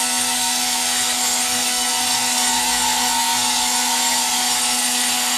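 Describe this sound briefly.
A 200 W electric motor spinning a homemade generator converted from a washing-machine motor, running at a steady speed with an even hum and whine.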